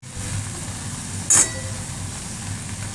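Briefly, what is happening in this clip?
A metal spoon stirring dates simmering in milk in an aluminium pan, scraping and clinking against the pan a few times.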